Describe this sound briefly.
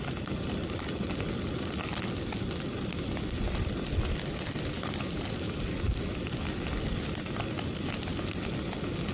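Fish frying in a skillet.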